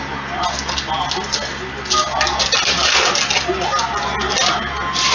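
Baseball cards being handled and flipped through: a sharp click at the start, then a run of short papery rustles and flicks, densest and loudest in the middle.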